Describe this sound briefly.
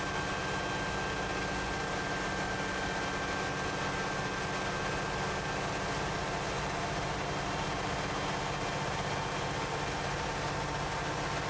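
Alexander Dennis Enviro 500 double-decker bus's diesel engine running steadily at highway speed, heard from inside the lower deck, with a drone of road noise.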